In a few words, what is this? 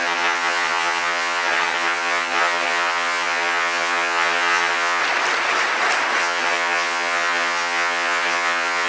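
applause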